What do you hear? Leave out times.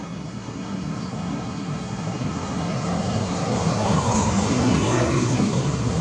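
A motor vehicle passing by.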